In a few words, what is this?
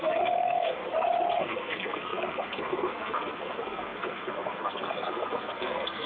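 dove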